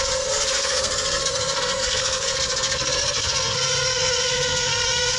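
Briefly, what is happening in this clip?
Home-built quadcopter drone hovering overhead: a steady whine from its motors and propellers, its pitch wavering slightly as it holds position.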